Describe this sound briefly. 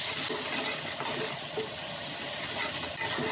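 Sliced onions frying in oil in a stainless steel pot, with a steady sizzle and the clicks and scrapes of a wooden spoon stirring against the pot.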